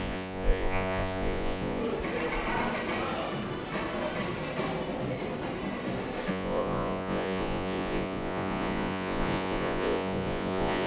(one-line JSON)
{"title": "Rua Vergueiro - Paraíso, São Paulo - SP, 01504-001, Brasil - Centro Cultural São Paulo (CCSP)", "date": "2019-04-12 15:02:00", "description": "Paisagem Sonora do Centro Cultural São Paulo, gravado por estudantes de Rádio, TV e Internet\nSexta Feira, 12/04/2019", "latitude": "-23.57", "longitude": "-46.64", "altitude": "817", "timezone": "America/Sao_Paulo"}